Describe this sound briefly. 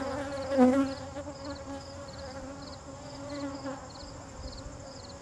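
Honeybees buzzing around an opened top bar hive, a steady hum that swells louder and fades away several times.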